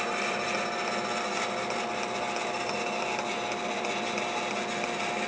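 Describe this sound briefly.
Band saw running steadily, its blade slowly cutting lengthwise through a wooden plank along a marked line: an even hum with a faint whine. This is a test cut to let the blade show the angle it drifts at.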